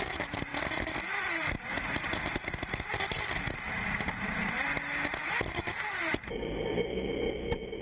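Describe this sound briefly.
Small nitro engine of a 1/8-scale Intech BR-5 RC buggy revving up and down, its pitch rising and falling again and again with the throttle, over wind and track noise.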